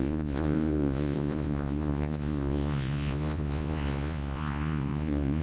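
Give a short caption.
450 cc four-stroke motocross bike engine being ridden hard, its pitch rising and falling again and again as the throttle is worked through the jumps and turns, heard from a helmet-mounted camera.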